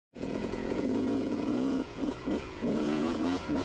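Honda CR250 two-stroke single-cylinder dirt bike engine pulling under throttle, its pitch rising and falling as the throttle is rolled on and off, with short dips about two seconds in and again near the end. The sound starts abruptly just after the beginning.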